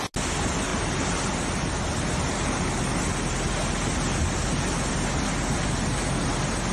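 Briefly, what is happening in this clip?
Steady rushing noise of a muddy flash-flood torrent surging down a channel.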